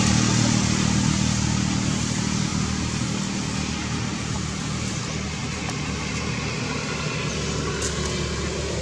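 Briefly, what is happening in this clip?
A motor vehicle driving past.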